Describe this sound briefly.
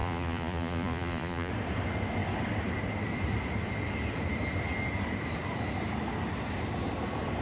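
Double-stack intermodal freight cars rolling past on a curve: a steady low rumble of steel wheels on rail, with faint high wheel squeal at times.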